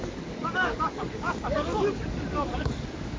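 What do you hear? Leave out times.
Footballers' voices shouting calls to each other across the pitch.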